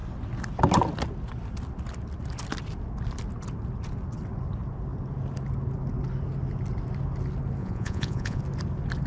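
Small clicks and rustles of hands unhooking a lure from a small spotted seatrout in a kayak, over a steady low rumble. A brief louder sound comes about half a second in, and a low steady hum joins about halfway through.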